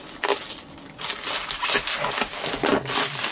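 Plastic bubble-wrap packaging crinkling and crackling in irregular bursts as it is cut with a knife through hard packing tape and then pulled open by hand. The loudest crackle comes about three seconds in.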